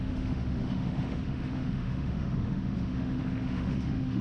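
Wind buffeting the microphone and choppy water rushing past a sailboat's hull as it runs downwind in storm winds, over a steady low hum.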